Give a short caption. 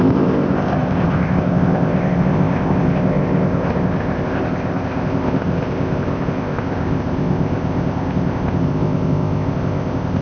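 Steady low drone of a car ferry's diesel engines, made of several held pitches.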